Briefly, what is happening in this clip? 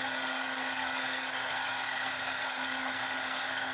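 CNC router spindle running at a steady high whine while its bit carves lettering into a wood panel.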